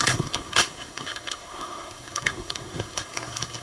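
Plastic panels of a Transformers Sentinel Prime toy clicking as they are pushed together into truck mode: a few sharp clicks in the first second, the loudest just under a second in, then fainter clicks and handling rattles.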